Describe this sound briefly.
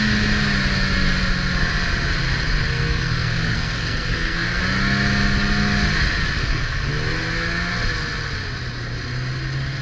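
Snowmobile engine running along a trail.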